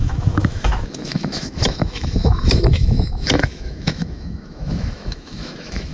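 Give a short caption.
Irregular knocks and crunches on ice.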